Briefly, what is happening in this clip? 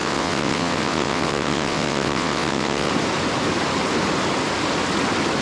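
Mountain stream water rushing over rocks, a steady noise.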